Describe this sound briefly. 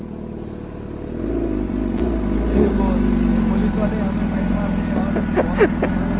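A BMW 1000 cc superbike engine running at a steady idle.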